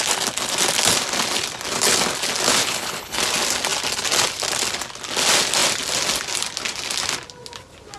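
Packaging around a towel set crinkling and rustling as it is handled and pulled from the box, with a sharper crackle about half a second in. The rustling dies down near the end.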